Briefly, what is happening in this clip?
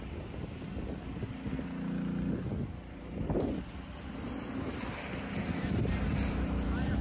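Old water truck's engine running steadily while its fire hose sprays water.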